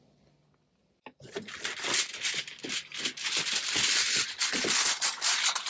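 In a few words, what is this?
aluminum foil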